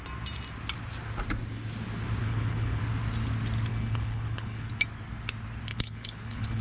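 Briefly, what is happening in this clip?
Metal clicks and scrapes of a flathead screwdriver prying the old anti-rattle clips off a rusty brake caliper bracket, heard as scattered sharp clinks.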